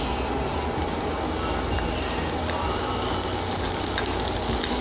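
Chopped onion and garlic sizzling in hot oil in a frying pan, with fine crackling. It grows a little louder near the end as minced sausage is tipped into the pan.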